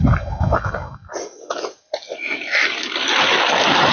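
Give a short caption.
Polyester tent fabric rustling and flapping as a folded pop-up hub tent is shaken out and handled.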